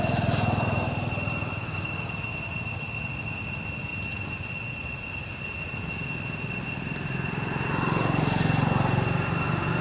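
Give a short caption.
Outdoor background sound.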